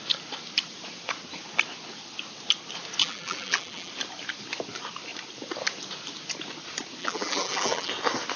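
Close-miked eating sounds of people chewing steamed skate with bean sprouts and water parsley: scattered sharp mouth smacks and crunches, with a longer slurp near the end.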